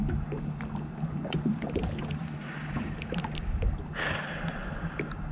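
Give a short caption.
Small fishing boat on the water: a low steady hum under scattered small clicks and knocks.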